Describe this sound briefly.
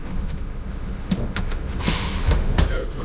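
Diesel engine of an Iveco Stralis truck running steadily at low speed, heard from inside the cab while the truck is reversed into a parking spot.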